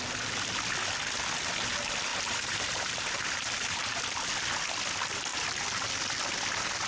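Garden fountain's thin water jets splashing and trickling into a stone basin, a steady splashing that grows louder about half a second in.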